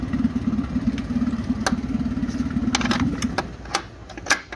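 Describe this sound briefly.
Dinghy's outboard motor idling with a steady low drone.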